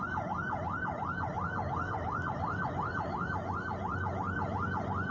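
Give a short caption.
Ambulance siren in a fast yelp.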